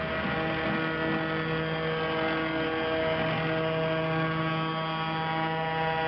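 Tractor diesel engines running at a steady pitch as the tractors drive past, with a large John Deere tractor pulling a loaded-looking trailer coming closest.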